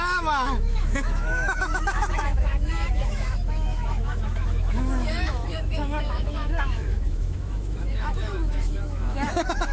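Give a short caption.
Many passengers chattering at once inside a bus, over the low, steady rumble of the bus's engine.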